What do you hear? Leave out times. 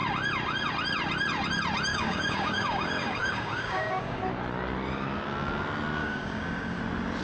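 Emergency vehicle siren sounding a rapid yelp.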